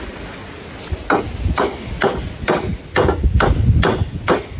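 A hammer striking the bent-in front of a lawn mower, about ten sharp knocks roughly two a second starting about a second in, each with a short metallic ring: knocking out a dent where the front had been pushed in.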